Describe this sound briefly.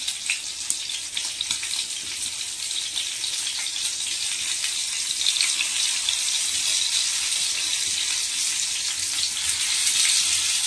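Pomfret fish coated in red masala shallow-frying in hot oil in a cast-iron pan, a steady sizzle.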